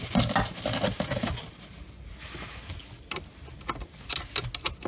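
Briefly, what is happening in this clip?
Hand-handling noises in an engine bay: scattered clicks, taps and light scrapes.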